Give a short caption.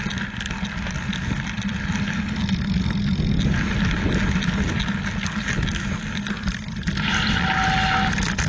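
A 29er mountain bike riding a dirt singletrack: steady rumble of wind and tyres on dirt, with occasional knocks from the bike over bumps.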